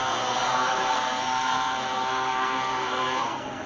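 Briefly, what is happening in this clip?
Leaf blower running.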